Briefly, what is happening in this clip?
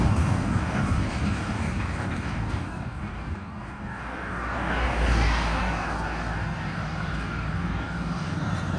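Semi truck with a grain hopper trailer driving past, its diesel engine noise swelling as it nears.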